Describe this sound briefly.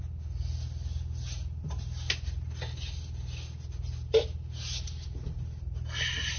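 Scattered knocks and scrapes from handling against the car's rusted underbody sheet metal, over a steady low hum.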